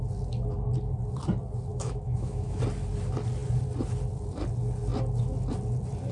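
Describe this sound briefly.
Eating sounds: chewing and the crinkle of a thin plastic glove as a hand works rice and chicken on a plate, with scattered small clicks.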